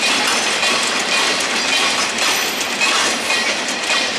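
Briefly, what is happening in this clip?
Empty two-axle Wamu 80000 covered freight wagons rolling over rail joints in a steady clickety-clack, with a few brief high wheel squeals.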